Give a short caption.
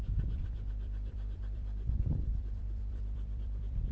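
Scratchy back-and-forth strokes of a colouring pen on paper.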